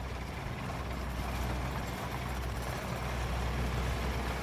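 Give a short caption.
Birds chirping over a low rumble, which swells into a loud, steady drone with a held hum.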